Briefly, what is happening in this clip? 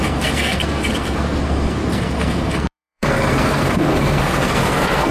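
Diesel engine of heavy earthmoving machinery running, its note rising and falling repeatedly, with scattered sharp knocks.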